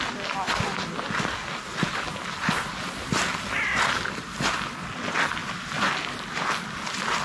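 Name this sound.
footsteps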